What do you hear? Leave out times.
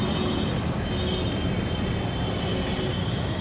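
Steady low engine rumble and road noise from inside a slowly moving vehicle, with a thin high-pitched whine that comes and goes.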